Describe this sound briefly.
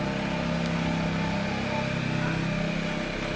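A steady, low motor hum.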